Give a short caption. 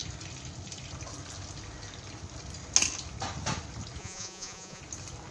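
Marinated chicken pieces shallow-frying in hot oil in a pan, a steady sizzle. A few sharp clicks and splashes as more pieces are dropped in.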